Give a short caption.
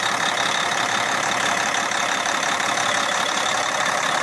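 350-horsepower Caterpillar diesel engine of a 1995 Freightliner FLD112 running steadily at idle, heard close up in the open engine bay.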